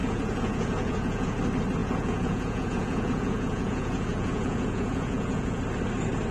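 Engine of a large passenger riverboat running steadily, a low even hum that does not change speed.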